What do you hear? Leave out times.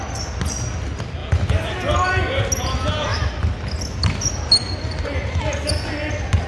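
A basketball bouncing on a hardwood gym floor as it is dribbled, with indistinct voices of players and spectators carrying through the gym.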